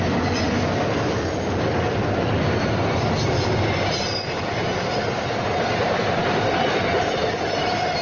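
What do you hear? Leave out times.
Norfolk Southern intermodal freight cars rolling past loaded with containers and highway trailers: a steady loud rumble and rattle of wheels on rail, with a continuous squealing tone from the wheels and scattered rail clicks.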